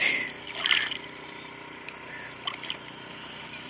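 A hooked carp splashing in the shallows at the water's edge as it is landed by hand: two short bursts of splashing in the first second, then quieter lapping water with a few faint ticks.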